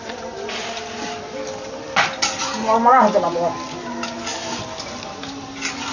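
Radish-flower pakoras frying in hot oil in a wok, with a steady sizzle and the clatter of a metal utensil against the pan about one and a half seconds in. A short rising-and-falling call sounds just after the clatter.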